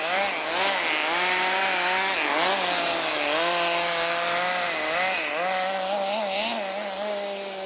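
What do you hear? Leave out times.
RC truck's motor buzzing as it drives, its pitch rising and falling over and over as it speeds up and slows.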